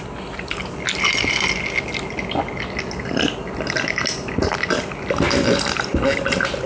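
A man drinking an iced cola from a glass: soft swallowing with scattered small clicks of ice against the glass.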